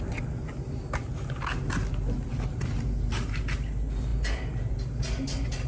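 Irregular small clicks and crackles, about a dozen short sharp ones scattered over several seconds, over a low steady background hum.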